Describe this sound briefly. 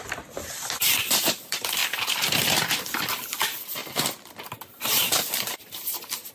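Paper rustling, sliding and being cut as a printed sublimation transfer sheet is handled and trimmed on a Fiskars paper trimmer. The sound comes in bursts.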